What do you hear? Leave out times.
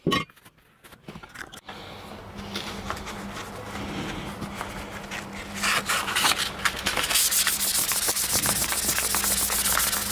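Angle grinder with a thin cut-off disc cutting through a motorcycle's rusty steel exhaust pipe.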